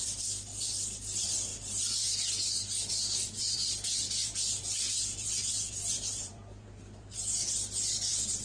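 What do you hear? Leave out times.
Zwilling Five Star chef knife's steel blade stroked rapidly back and forth on a wet Naniwa Aotoshi 2000-grit whetstone, a quick rasping scrape on every stroke.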